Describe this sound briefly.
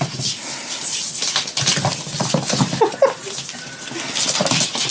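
Kitten scampering and scrabbling on a hardwood floor as it chases a toy.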